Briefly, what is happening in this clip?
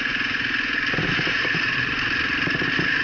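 Husaberg dirt bike's engine running steadily under way, heard from a camera mounted on the bike.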